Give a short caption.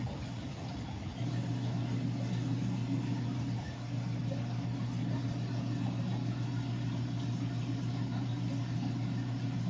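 Steady low hum with a soft water-like hiss from running saltwater aquarium equipment.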